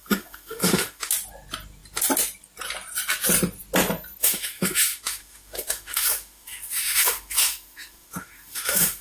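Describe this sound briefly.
Irregular clicks, taps and rattles of a screwdriver and hands working inside an opened LED TV, driving screws to hold a circuit board in place and handling its cables.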